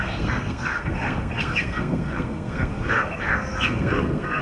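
A rapid series of short, high animal calls, about three or four a second, with a few sharper, higher chirps among them.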